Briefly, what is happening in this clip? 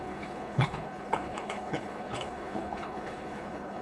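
A leather dress shoe set down on the bench with a single sharp knock, after a brief soft rustle of handling. A few light taps and clicks follow as the shoe and cotton wool are handled, over a steady low hum.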